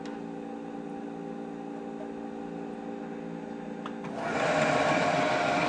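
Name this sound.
milling machine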